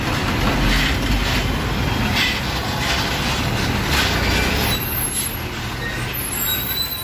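A heavy vehicle passing close by: a loud low rumble under a wash of rolling noise, easing somewhat about five seconds in.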